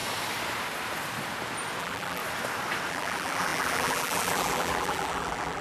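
City street traffic noise: cars and taxis driving by in a steady wash, swelling louder about three and a half to four and a half seconds in as a vehicle passes.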